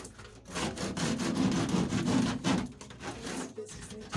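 Hand saw cutting through a plaster of Paris ceiling in quick back-and-forth strokes, cutting back the broken section so it can be patched. The sawing starts about half a second in, pauses briefly, and starts again near the end.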